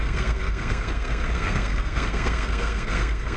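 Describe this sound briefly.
Steady wind rush and buffeting on a motorcycle-mounted action camera's microphone while riding at road speed, over the motorcycle's engine and tyre noise.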